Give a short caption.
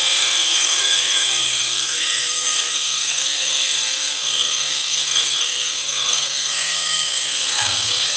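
Electric angle grinder with a thin cutoff wheel cutting through the steel frame horn of a 1964 Chevrolet Impala.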